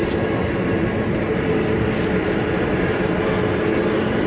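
Steady drone of the AG600 amphibious aircraft's four turboprop engines running as it taxis on the water.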